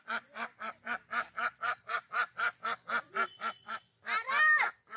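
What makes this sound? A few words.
duck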